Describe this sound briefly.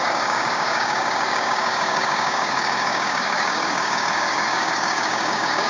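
Diesel engine of a Mercedes-Benz crane truck running steadily, powering its hydraulic loader crane as it hoists a potted olive tree.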